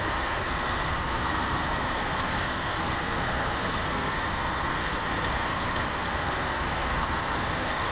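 Steady, even hiss of room noise picked up by a webcam microphone, with no distinct events.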